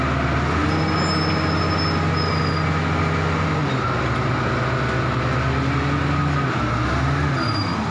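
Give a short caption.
Komatsu D85ESS-2 crawler bulldozer's diesel engine working as the machine drives on its tracks, its pitch rising and falling again and again, with a steady high whine running over it.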